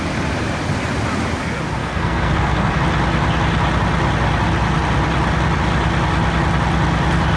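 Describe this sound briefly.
Fire trucks' engines running steadily as a continuous mechanical drone.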